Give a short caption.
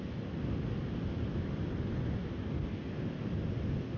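Wind buffeting the microphone over the steady rush of ocean surf on a storm-swept beach.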